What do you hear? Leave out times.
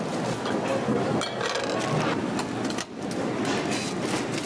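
Busy ramen-stall kitchen sounds: background voices with repeated clinks and knocks of aluminium pots and utensils on the gas stove.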